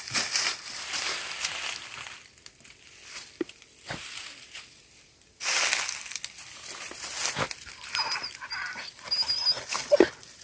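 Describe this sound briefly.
Dogs digging and pawing into soil and dry bamboo leaf litter, a rough scratching and rustling that comes in spells.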